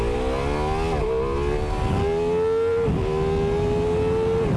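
The Ducati Multistrada V4 Pikes Peak's V4 Granturismo engine is accelerating at full throttle. Its pitch climbs through the revs and drops sharply at three quick upshifts: about a second in, about three seconds in and near the end.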